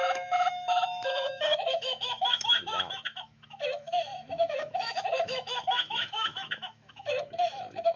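A short chiming tune of held notes, then high-pitched giggling laughter in quick, bouncing bursts, pausing twice.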